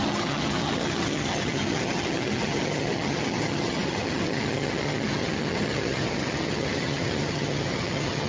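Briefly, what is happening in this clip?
Mountain stream rushing and cascading over boulders in small rapids, a steady water noise.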